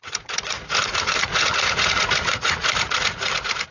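Typing: a fast, uneven run of crisp key clicks that stops just before the end.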